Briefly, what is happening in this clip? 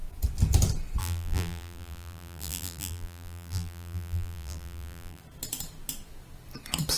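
Typing on a computer keyboard: scattered key clicks in short irregular runs.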